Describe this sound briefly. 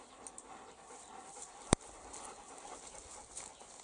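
Shepherd dogs panting.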